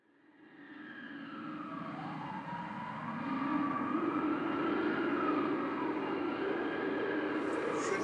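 Howling wind that fades in over the first few seconds and then holds steady, its pitch wavering up and down.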